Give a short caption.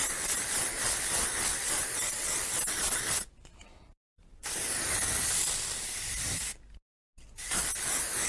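Aerosol can spraying.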